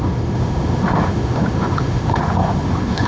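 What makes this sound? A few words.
water sloshing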